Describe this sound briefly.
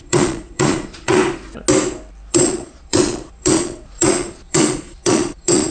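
Steel hammer driving lost-head wire nails into the wooden corner joints of a beehive brood body.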